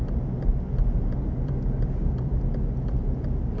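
Inside a car's cabin, the engine and tyres run steadily at low speed in second gear, with the turn signal ticking faintly and regularly.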